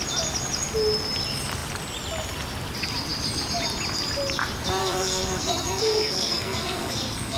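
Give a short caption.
Swamp birdsong: several small birds chirping and trilling in quick high notes.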